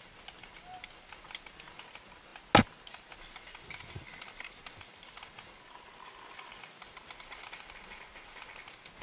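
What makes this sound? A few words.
paintball marker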